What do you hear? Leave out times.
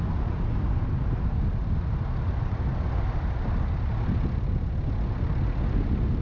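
A car driving through city traffic, picked up by a GoPro mounted on the car.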